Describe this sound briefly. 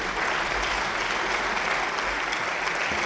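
Lawmakers applauding steadily in a large parliamentary chamber.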